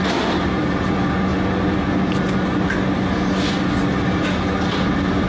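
Steady low hum of kitchen equipment, with a few faint light clicks.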